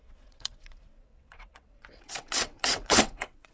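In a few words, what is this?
cordless drill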